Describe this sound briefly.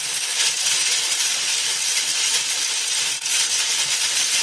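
Dean and Bean circular sock knitting machine being hand-cranked to knit a tube, a really loud, steady mechanical clatter.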